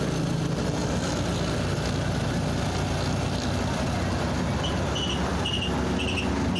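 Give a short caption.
Heavy trucks passing on a highway: a steady low diesel engine rumble with tyre noise.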